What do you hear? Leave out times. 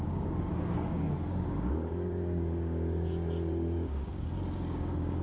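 Yamaha R6 inline-four sport-bike engine heard from the rider's seat, running low through traffic.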